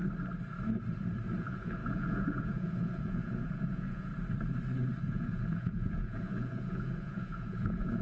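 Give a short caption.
Steady rush of wind on the microphone and water streaming past the hulls of a small trimaran under sail, heaviest in the low end, with a constant whistling hum above it.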